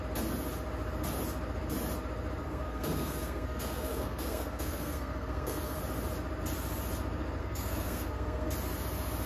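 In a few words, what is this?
spray gun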